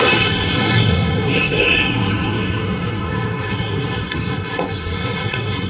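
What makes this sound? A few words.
horn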